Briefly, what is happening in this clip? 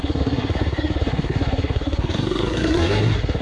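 Husqvarna dirt bike engine running throughout as it is ridden over rough single track, the revs rising and falling with the throttle. Occasional sharp knocks and clatter from the bike hitting rocks and roots.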